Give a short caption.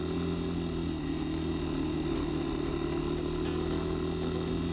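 Yamaha XT250's single-cylinder four-stroke engine under way.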